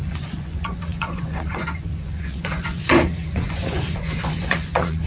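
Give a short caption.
Small objects being handled on a table.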